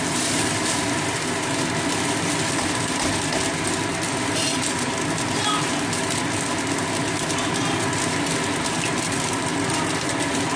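A steady mechanical hum with several constant tones, with a few light knocks as the rice is stirred in the pan.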